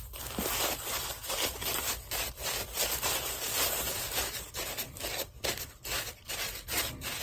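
Thin plastic tablecloth sheeting crinkling and rustling in quick, irregular crackles as it is scrunched and shaped by hand.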